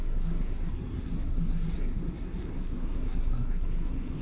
Quillebeuf-sur-Seine, France - Boat on the Seine river
A big boat transporting gas is passing by on the Seine river.
22 July, 11:00